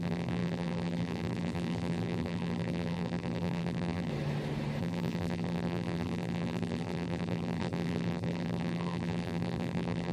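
A steady low hum over a soft even hiss, unchanging throughout, with no distinct events.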